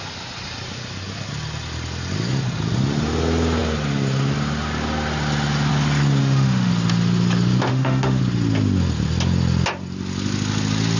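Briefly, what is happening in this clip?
Nissan Grand Livina's 1.5-litre four-cylinder engine running, its speed rising and falling several times as it is revved.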